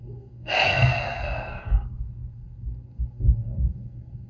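A woman's long, heavy sigh: one breathy exhale that starts under a second in and lasts a little over a second, exasperated.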